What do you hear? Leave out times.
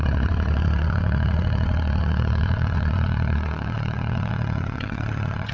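Tractor diesel engine running loud and steady.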